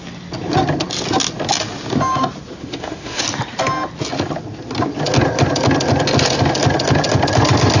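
Electric sewing machine stitching a bias-tape strap onto a fabric face mask: scattered clicks at first, then from about two-thirds of the way in a fast, even run of needle strokes that keeps going.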